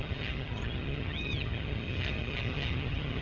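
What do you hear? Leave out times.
Steady road and engine rumble of a car at highway speed, heard from inside the cabin through a windshield dashcam's microphone, with a steady low hum.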